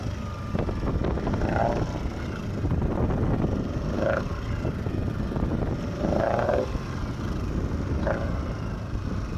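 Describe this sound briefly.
Fishing boat's engine running steadily under way, with water rushing along the hull as the gill net is paid out over the side. Several short high-pitched sounds cut through.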